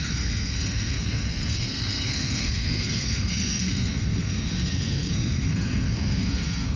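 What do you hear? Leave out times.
Union Pacific intermodal train's double-stack container well cars rolling past, a steady, continuous noise of steel wheels on the rails.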